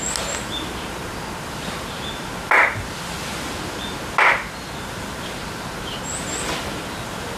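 Two sharp Shinto ritual hand claps (kashiwade) by the kneeling priest, about a second and a half apart, each ringing briefly.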